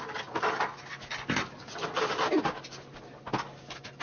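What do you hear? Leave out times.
Irregular clicks, light knocks and rustles of small makeup items, acrylic organizers and a makeup bag being picked up and moved off a mirrored vanity tabletop.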